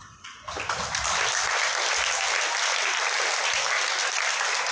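An audience of schoolchildren applauding. The clapping breaks out suddenly just under a second in and then holds steady.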